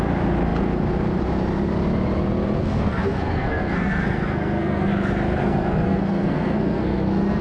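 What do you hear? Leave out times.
Go-kart engine running steadily at racing speed, its pitch rising and dipping slightly, with the tyres squealing briefly several times.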